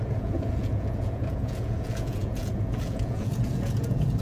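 Steady low rumble of a Rajdhani Express running, heard from inside the passenger coach.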